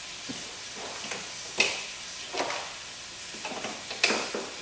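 A few sharp, irregularly spaced clicks and clatters as a portable jump starter and its cable clamps are handled on the engine bay, over a steady hiss.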